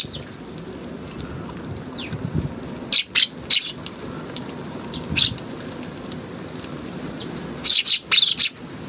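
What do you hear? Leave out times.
A flock of Eurasian tree sparrows chirping.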